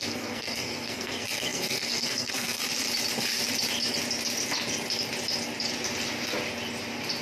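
Sliced onions sizzling steadily in hot mustard oil in an aluminium pan as they brown, stirred with a wooden spoon that clicks and scrapes against the pan now and then.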